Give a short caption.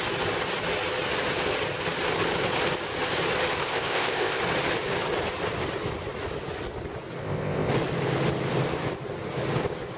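Motorboat under way at speed: a steady engine drone under rushing water and hull spray, with wind buffeting the microphone.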